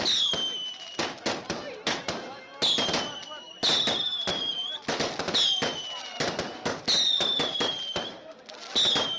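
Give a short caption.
A rapid volley of aerial fireworks: sharp bangs and crackles follow one another throughout.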